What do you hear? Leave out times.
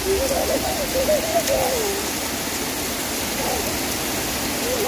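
Heavy rain pouring down steadily.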